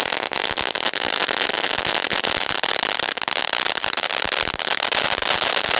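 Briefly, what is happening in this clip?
Crackling anar (flower-pot fountain firework) spouting sparks: a loud hissing rush full of rapid crackling pops.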